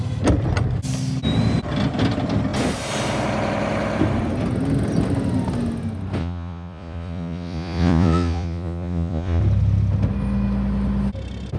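Rear-loader garbage trucks at work, several clips cut together: diesel engines running and revving to drive the hydraulic packer, with a hiss and knocks from the loading. The sound changes abruptly at each cut, and a loud knock about seven and a half seconds in is the loudest moment.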